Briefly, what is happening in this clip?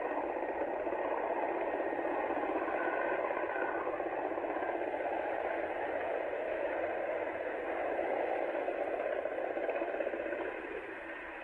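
Steady rushing engine and rotor noise of a Navy helicopter in flight, heard through a phone's microphone.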